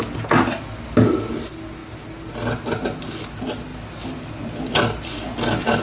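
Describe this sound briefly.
Folded paper pattern being handled and cut with scissors.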